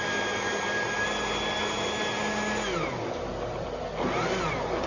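Electric blender grinding onions into a paste: the motor runs at a steady pitch, winds down when it is switched off just under three seconds in, then starts again and spins back up about a second later.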